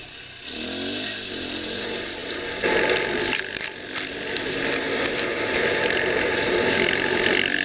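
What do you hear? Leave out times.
Dirt bike engine running at speed on a sandy track, its pitch rising and falling as the throttle opens and closes, under a steady rush of wind and tyre noise.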